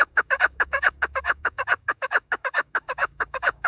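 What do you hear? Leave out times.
Chukar partridge (chakor) calling.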